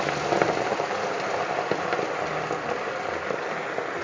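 Boiled water hitting toasted bulgur in a hot pot, sizzling and bubbling with a dense crackle that fades a little.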